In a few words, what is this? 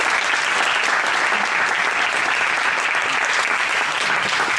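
applause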